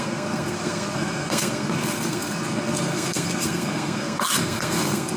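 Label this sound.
knife chopping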